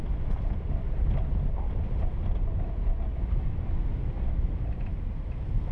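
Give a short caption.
A 4x4's engine running at low speed under a heavy low rumble as it crawls over a rough dirt trail, with small knocks and rattles from the bumpy ground and wind buffeting the microphone.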